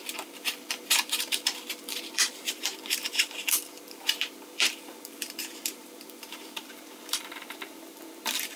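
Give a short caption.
Scattered, irregular clicks and taps of a plastic prying card and the phone being handled.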